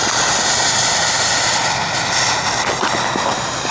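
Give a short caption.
Ground fountain firework burning.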